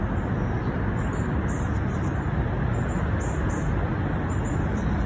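Wind buffeting the microphone: a steady low rumble, with faint high bird chirps now and then.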